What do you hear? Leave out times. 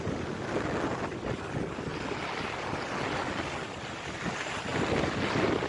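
Wind rushing over the microphone while skiing downhill, mixed with the hiss and scrape of skis on packed snow.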